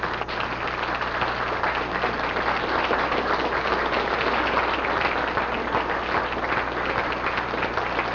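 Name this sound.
applause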